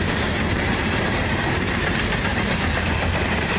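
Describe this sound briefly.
Freight cars of a long CSX manifest train (covered hoppers, boxcars, tank cars) rolling past at track speed: steady wheel-on-rail noise with clickety-clack from the trucks and a wavering high whine running through it.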